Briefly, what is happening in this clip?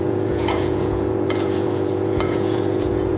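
Hands mixing cut lemon pieces with sugar and salt in a glass bowl: scattered faint clicks and taps against the glass over a steady low hum.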